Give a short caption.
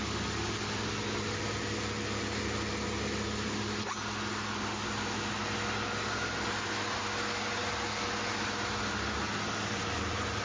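Ema F121 single-spindle shaper and its 3-roll power feeder running under power: a steady electric-motor hum and whir that holds even throughout, with no knocks or changes in speed, a sound the owner judges to be good.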